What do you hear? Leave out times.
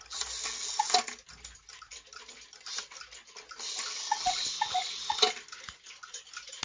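East German (GDR) cuckoo clock calling the hour.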